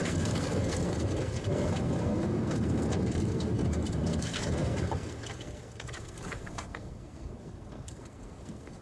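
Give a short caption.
Pickup truck driving through a deep puddle, heard from inside the cab: water splashing hard against the body and windows over the low rumble of the truck.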